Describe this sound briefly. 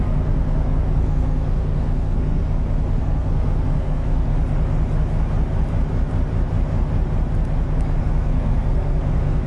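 A towing vessel's engines running steadily under load as it tows an oil rig: a loud low drone with a fast, even throb.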